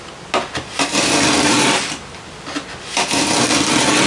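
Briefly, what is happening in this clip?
A homemade wooden plough plane cutting a groove along a board's edge.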